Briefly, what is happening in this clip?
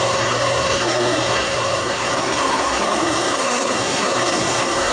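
Horizontal metal-cutting band saw running, its blade cutting through square steel tubing: a steady cutting noise over the motor's hum.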